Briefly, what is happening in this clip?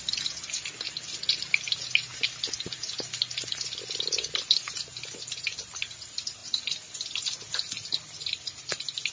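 Hot oil crackling and spitting as flour-battered mushroom pieces deep-fry in a wok, a dense run of rapid ticks.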